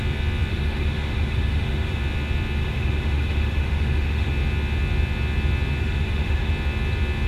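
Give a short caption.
Airbus A320 passenger cabin noise in flight after take-off: a steady low rumble of the engines and airflow, with a steady high whine layered over it.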